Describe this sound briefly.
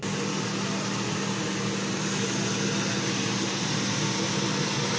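Air blower of a stuffed-animal bath station, blowing air through the shower-head nozzles to fluff the bear.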